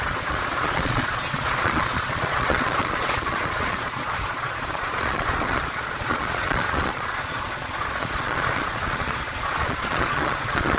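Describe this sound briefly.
Passenger train running along the track, heard from on board: a steady rolling rush with a few sharp clicks.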